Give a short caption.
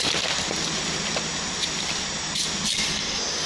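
Scattered sharp clicks, taps and light scrapes of knife blades as sugarcane is peeled and a baby macaque handles a knife.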